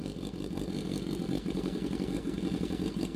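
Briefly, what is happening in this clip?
2017 BMW S1000R's inline-four engine idling steadily.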